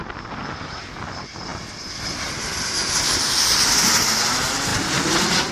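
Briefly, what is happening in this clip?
Formation of small straight-winged military jets passing low overhead.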